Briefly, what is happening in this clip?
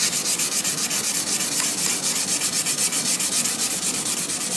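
Sandpaper on a small block rubbed back and forth by hand along a steel scissor blade in quick, even strokes.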